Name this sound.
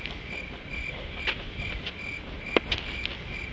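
insect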